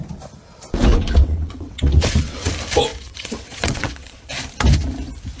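Irregular knocks and thumps with a few sharp clicks, beginning about a second in.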